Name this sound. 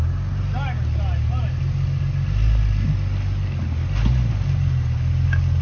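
vehicle engine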